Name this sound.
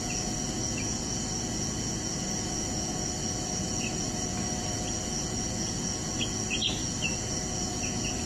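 chick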